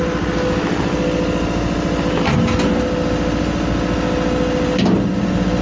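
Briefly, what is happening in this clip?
Caterpillar 246C skid steer's diesel engine running steadily.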